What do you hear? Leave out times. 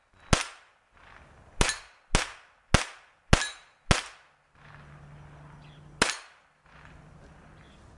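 Taurus TX22 Competition .22 LR semi-automatic pistol firing a full 16-round magazine with no failures.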